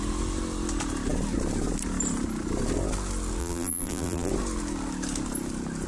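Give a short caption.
Trials motorcycle engine ridden slowly over loose rocks, the revs rising and falling with the throttle.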